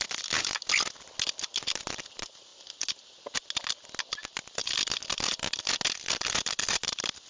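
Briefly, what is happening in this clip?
Dense, irregular clicking and clattering of small screws, metal brackets and plastic panels being handled as a saw blade guard is dismantled with a cordless driver.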